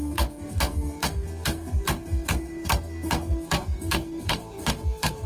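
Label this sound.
mallet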